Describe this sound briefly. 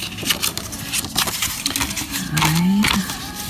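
Paper album booklet being handled and its pages turned, with paper rustling and a scatter of light clicks and taps.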